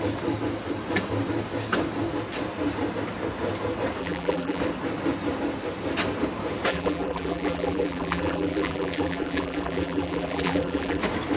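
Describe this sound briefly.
A 760 mm narrow-gauge steam locomotive approaching at low speed, steam hissing from its open cylinder drain cocks, growing louder as it comes closer.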